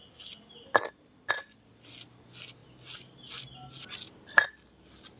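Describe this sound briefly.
Stone pestle knocking and scraping in a stone mortar (ulekan and cobek) as grated raw young coconut is mashed into ground chilli spice paste.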